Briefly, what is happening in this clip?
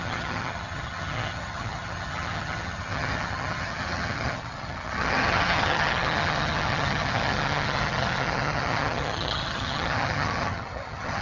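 Tractor diesel engines working hard under load as a tractor bogged in mud is towed out on a line.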